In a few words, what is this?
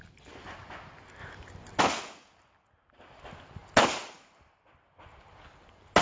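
gunshot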